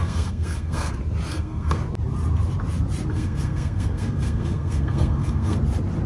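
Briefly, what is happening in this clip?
Kitchen knife sawing through soft sandwich bread onto a bamboo cutting board.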